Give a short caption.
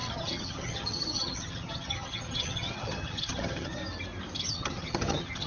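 Small aviary birds chirping with many short high calls and fluttering their wings.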